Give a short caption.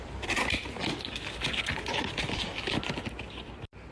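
A knife blade scraping and cutting at a cardboard box and its packing tape and plastic wrap.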